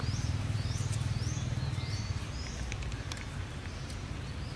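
Outdoor ambience: a steady low rumble with a run of short, high-pitched rising chirps repeating about twice a second, fading out past the middle.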